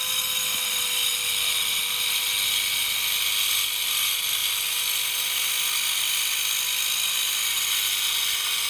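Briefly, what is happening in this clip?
Corded 4-amp mini circular saw with a 4-1/2 inch carbide-tipped blade running through a cut in a board: a steady high whine whose pitch sags slightly under the load of the cut.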